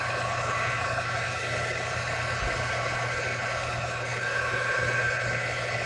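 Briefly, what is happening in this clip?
Small electric air blower running steadily, a constant hum with a high multi-tone whine and a rush of air from a hand-held hose nozzle blowing across wet poured acrylic paint.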